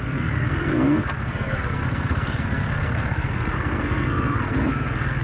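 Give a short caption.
Beta 200RR two-stroke enduro motorcycle engine running as the bike is ridden.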